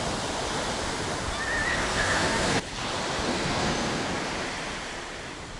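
Sea surf breaking and washing up a sandy beach: a steady rush of waves, with a sudden brief dip about three seconds in.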